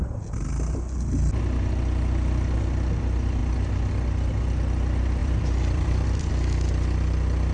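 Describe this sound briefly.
Stick welding steel pipe bars onto a fence.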